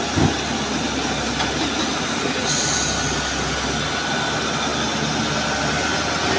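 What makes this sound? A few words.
truck engine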